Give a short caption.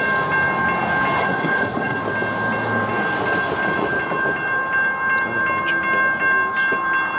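A CSX freight train approaching, its rumble growing louder.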